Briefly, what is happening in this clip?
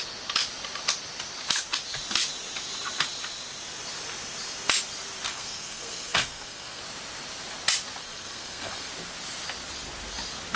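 Camping gear being handled and set down: sharp clicks and knocks of lamps, a lantern and the folding aluminium legs of a camp cot and table.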